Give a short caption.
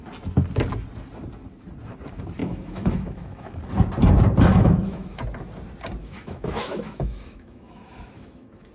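Sheet-metal inner unit of a Suburban RV propane furnace scraping and clanking against its outer box as it is yanked and pried at. It is stuck and won't slide out.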